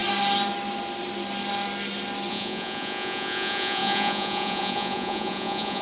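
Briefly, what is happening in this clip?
CNC router spindle running at speed while its bit carves into a wooden board: a steady high whine over the cutting noise, with the upper tones shifting a few times as the cut moves.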